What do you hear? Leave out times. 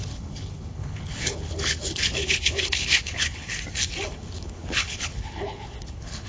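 Knife slicing and scraping meat along elk rib bones: a run of faint, irregular scrapes and clicks.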